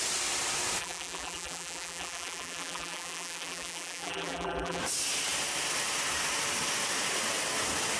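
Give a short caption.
Factory floor machinery.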